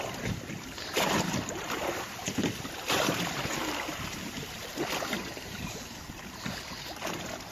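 Sea water lapping and splashing against the side of a small boat in irregular washes, with wind on the microphone.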